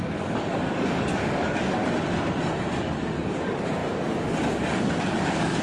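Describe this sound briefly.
A freight train of covered hopper cars rolling past close by: a steady, loud rumble and rattle of wheels on rail with scattered clicks.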